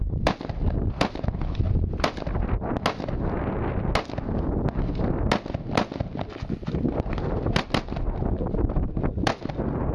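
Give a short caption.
AR-15 rifle fired semi-automatically during a practical rifle stage: about a dozen sharp shots at an uneven pace, some as quick doubles, with pauses between target arrays.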